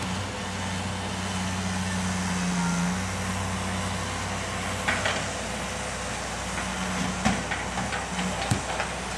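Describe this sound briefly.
Steady low drone of a heavy vehicle engine, swelling a little now and then, with a few sharp thumps of a soccer ball being kicked.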